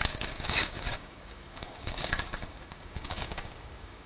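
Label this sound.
card pack wrapper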